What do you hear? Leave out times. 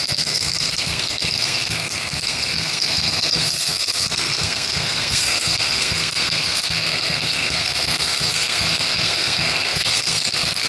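Batter-coated cauliflower pieces deep-frying in a kadai of hot oil: a steady sizzle with fine crackling pops, starting abruptly as the batch goes in.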